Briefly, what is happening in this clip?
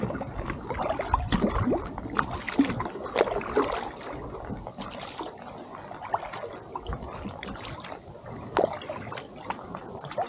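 Double-bladed kayak paddle working calm lake water: each blade dips in and pulls out with a small splash and drips, stroke after stroke in a loose, steady rhythm.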